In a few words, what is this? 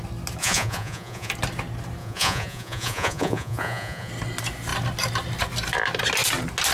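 toy figure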